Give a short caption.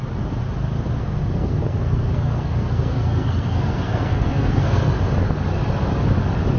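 Motorcycle being ridden through city traffic.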